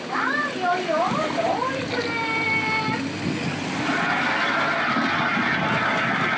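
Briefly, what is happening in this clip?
People's voices chattering and exclaiming as the KABA amphibious bus climbs out of the lake onto land.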